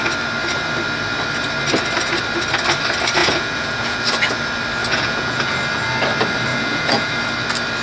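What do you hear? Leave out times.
Ratchet wrench on a long extension clicking in quick runs on the nut at the centre of a golf cart's front wheel hub.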